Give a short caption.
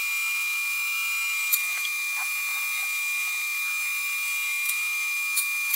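Steady, faint, high-pitched whine from a Dell PowerEdge server's cooling fans as the machine reboots.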